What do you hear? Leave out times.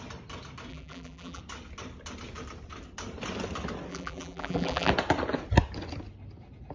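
Small dogs in a metal wire cage: a long, even run of fast light ticks.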